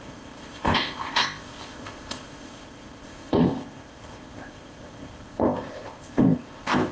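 Hand tools knocking and clanking on metal while a tight 21 mm brake caliper bracket bolt on a C7 Corvette is being broken loose with a wrench and then a longer bar: about eight sharp, irregular knocks.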